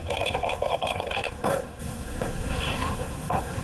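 Thick tomato gravy in a steel pan bubbling with rapid loud pops for about two seconds. After that, a spatula stirs the gravy more softly, with a single knock about three and a half seconds in.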